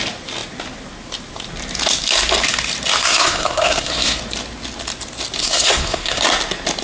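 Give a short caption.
Foil wrapper of a trading-card pack crinkling and tearing as it is ripped open by hand, in several short bursts with quiet gaps between.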